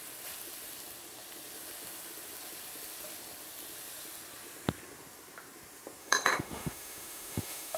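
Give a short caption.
Minced lamb sizzling as it fries in a stainless steel pan, stirred with a wooden spoon.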